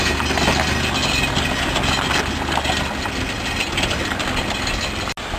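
A small van's engine running at low speed as it crawls past over a rough, rocky track, with its tyres crunching and knocking over loose stones. The engine hum falls away about halfway through as the van moves off. A brief sudden break in the sound comes near the end.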